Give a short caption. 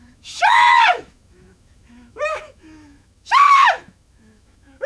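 A person screaming.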